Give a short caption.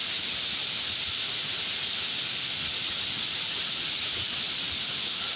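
Muddy floodwater rushing and cascading over rocks in a steady, unbroken hiss, brightest in the high range.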